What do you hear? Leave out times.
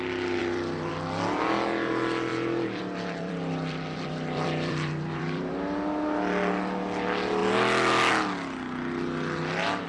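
Jet sprint boat engine running hard, its revs rising and falling again and again as the driver gets off and back on the throttle.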